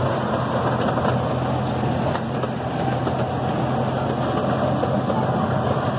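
Chance C.P. Huntington miniature train running along its track: a steady engine drone with the running noise of the train.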